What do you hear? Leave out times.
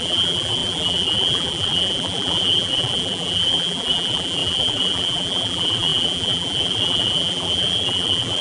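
Crickets trilling in one steady, unbroken high-pitched chorus.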